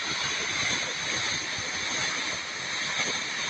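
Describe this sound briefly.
Steady, loud rush of fast-flowing floodwater and a swollen waterfall pouring over rocks.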